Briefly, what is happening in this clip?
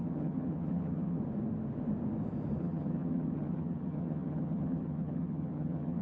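Steady low hum of a car creeping across a ferry's enclosed vehicle deck, with engine and tyre noise heard from inside the car.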